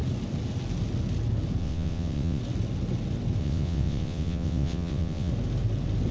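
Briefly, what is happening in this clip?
Steady low rumble of a car's engine and tyres on a wet road, heard from inside the cabin, with rain hitting the windscreen.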